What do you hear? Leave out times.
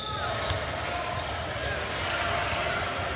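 Basketball game on a hardwood court in a large, echoing gym: the ball bouncing, with players' and onlookers' voices throughout.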